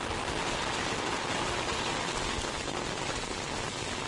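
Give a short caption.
Heavy rain falling steadily on wet paving and puddles, an even hiss of drops.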